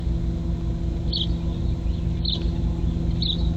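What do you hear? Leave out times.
House sparrows chirping: short, high single chirps at irregular intervals, some in quick pairs, over a steady low hum.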